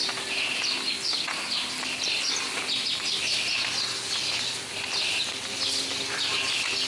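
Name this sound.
footsteps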